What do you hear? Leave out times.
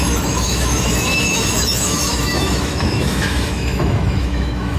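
Demolition excavators working concrete rubble: a steady low diesel rumble with scattered short high metallic squeals and scraping.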